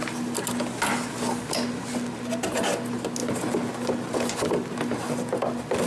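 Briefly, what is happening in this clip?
Pliers clicking on a hose clamp and a rubber air intake hose being worked loose from its plastic fitting: irregular clicks, scrapes and knocks. A faint steady hum runs underneath.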